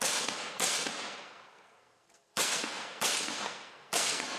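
AR-15 rifle firing six shots in three quick pairs, the two shots of each pair about half a second apart, each shot followed by a fading echo.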